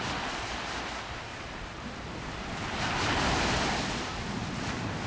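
Small sea waves washing up a sandy beach and over rocks at the water's edge, with a louder surge of surf about two and a half to three and a half seconds in.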